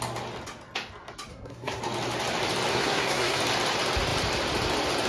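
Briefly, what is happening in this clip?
Lionel O-gauge Illinois Central passenger train running on three-rail track.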